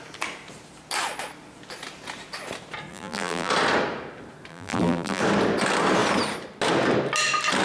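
Knocks and thuds of hand work on the underside of a pickup truck's fuel-system parts. Later come three bursts of loud rushing noise, about three and a half, four and a half and six and a half seconds in.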